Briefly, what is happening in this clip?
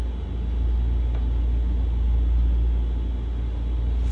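Kitten purring close to the microphone: a low, steady rumble that swells and eases with its breathing.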